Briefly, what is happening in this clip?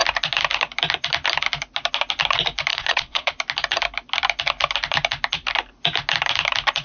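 Continuous typing on an Akko 5075B Plus mechanical keyboard with Akko CS Silver linear switches, PBT double-shot keycaps, a PC plate and a gasket-mounted plastic case: a dense, fast stream of key strikes with a few brief pauses.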